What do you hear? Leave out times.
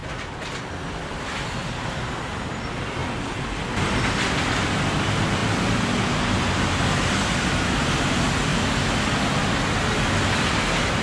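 City street traffic.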